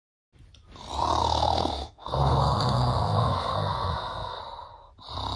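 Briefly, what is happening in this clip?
A person snoring.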